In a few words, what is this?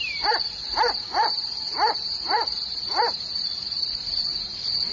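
cricket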